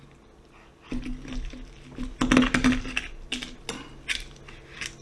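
A table knife cutting and scraping through roasted lamb head meat and bone, its blade clicking and scraping against the board in a string of short strokes, busiest through the middle.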